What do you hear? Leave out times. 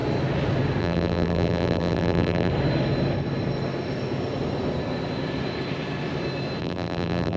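Freight train rolling past.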